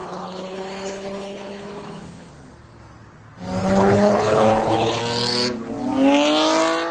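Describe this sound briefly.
Cars accelerating hard past, engines revving up through the gears. Each engine note climbs and dips at a gear change.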